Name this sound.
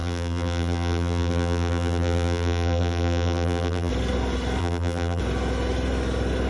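tractor engine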